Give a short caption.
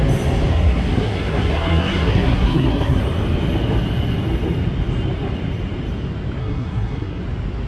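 BTS Skytrain electric train running on its track.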